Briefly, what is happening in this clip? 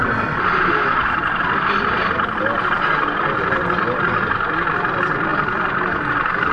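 Steady hubbub of many people talking in a busy exhibition hall, with no single voice standing out.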